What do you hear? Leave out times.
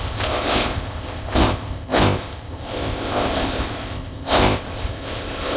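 Rustling and handling noise from a phone being moved about and fabric brushing against it: several short swishes.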